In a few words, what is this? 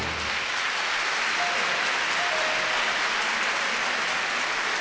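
applause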